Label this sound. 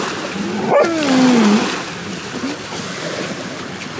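dog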